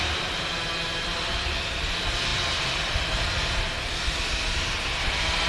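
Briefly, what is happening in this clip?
Distant chainsaw running, heard faintly as a thin engine drone whose pitch wavers, over a low rumble.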